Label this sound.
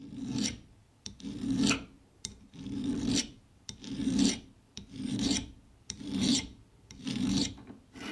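file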